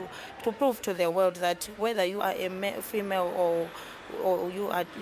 Main Street Office Block, Bulawayo, Zimbabwe - Hope above Bulawayo
Hope Ranganayi tells of her stories as a woman filmmaker who is wheelchair bound. The conversation took place on a balcony of an office block above Bulawayo where Hope is working as a graphic designer.